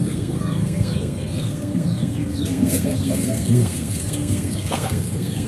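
A bird calling over and over with short falling notes, two or three a second, over steady low background noise.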